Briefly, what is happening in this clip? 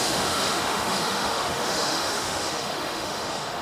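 Railroad cars rolling past with a steady rumble and wheels squealing on the rails.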